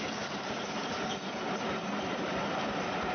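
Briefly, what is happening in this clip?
GWR 4575 class steam tank locomotive 5541 approaching and passing with its coaches.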